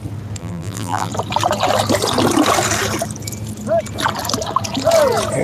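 Voices of a rowing crew calling to one another across the water, unintelligible, from about a second in, with water trickling close by.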